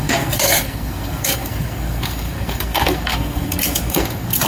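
Utensils and dishes clinking and clattering in an irregular run of about half a dozen sharp knocks, the loudest about four seconds in, over a steady low hum.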